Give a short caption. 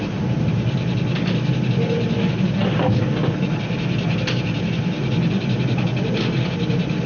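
Graphite pencil shading on drawing paper: faint, continuous scratchy back-and-forth strokes of the lead, over a low steady room hum, with a few light ticks of the pencil.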